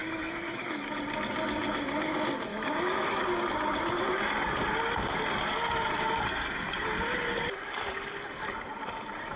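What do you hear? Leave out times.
Traxxas TRX4 RC crawler driving, its 550-size 21-turn brushed motor and drivetrain whining, the pitch rising and falling with the throttle over a rough noise.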